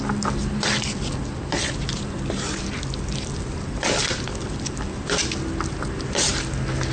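Two wooden spoons stirring and tossing a tray of cooked instant noodles with chilli seasoning, with about six sharp knocks of the spoons against the tray. A steady low hum runs underneath.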